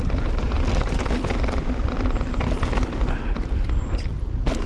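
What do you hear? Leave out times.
Wind buffeting the microphone of a bike-mounted or helmet camera while a mountain bike descends a dirt trail, with the tyres running over dirt and short knocks as the bike rattles over bumps.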